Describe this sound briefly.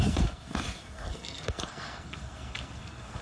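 Footsteps of someone walking down a grassy slope onto a concrete driveway, with camera-phone handling noise.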